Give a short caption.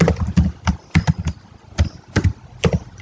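Computer keyboard being typed on: about a dozen separate key clicks at an uneven pace.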